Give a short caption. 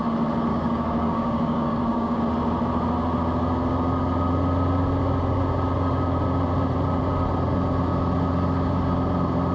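Honda sport bike's engine running at low revs while the bike is ridden slowly.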